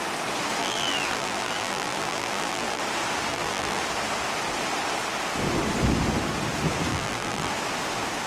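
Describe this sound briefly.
Heavy rain pouring steadily onto broad tropical leaves, an even hiss of downpour.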